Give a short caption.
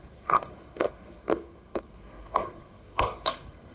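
Close-miked biting and chewing of a large block of chalk.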